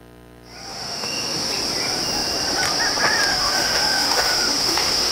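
After a brief near silence, a steady high-pitched insect drone fades in and holds, with a few short bird chirps over it.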